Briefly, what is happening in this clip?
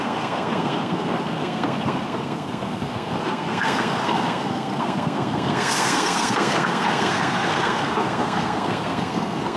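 Hailstorm with rain: a steady hiss of downpour sprinkled with many small ticks of half-inch hailstones striking grass and a concrete patio.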